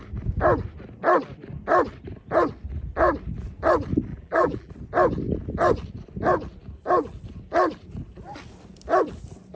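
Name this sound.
dog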